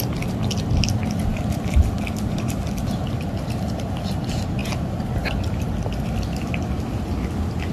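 A toy poodle puppy eating sweet potato out of a small ceramic bowl: steady chewing and licking, with many small clicks scattered throughout.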